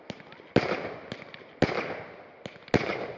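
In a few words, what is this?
fireworks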